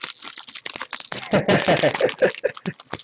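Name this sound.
foil wrapper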